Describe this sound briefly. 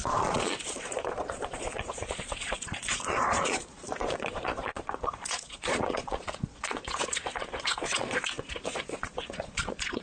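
Close-up chewing and biting of spicy fried skewered food.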